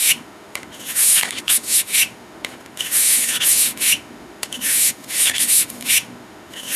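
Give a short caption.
Brass bristle bore brush, wet with cleaner, on a cleaning rod, scrubbing in and out through the barrel of a Smith & Wesson 360SC .357 Magnum revolver: a series of irregular scratchy strokes with a few small clicks.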